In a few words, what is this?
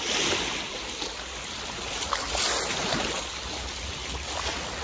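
water waves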